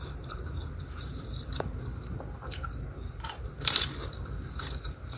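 Crisp fried lumpiang shanghai (pork spring roll) being bitten and chewed: scattered small crackles, with one loud crunch about four seconds in, over a low steady hum.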